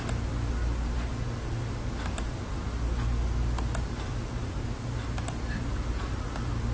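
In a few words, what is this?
computer mouse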